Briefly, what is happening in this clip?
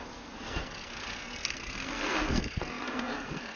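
Mountain bike ridden over rough ground: steady rolling noise with a wavering hum, and sharp knocks and thumps from bumps several times.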